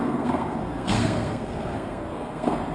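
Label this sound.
padel ball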